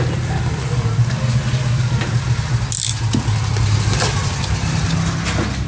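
Cardboard shipping case being handled, with scattered knocks and a short sharp rasp about two and a half seconds in, over a steady low mechanical hum.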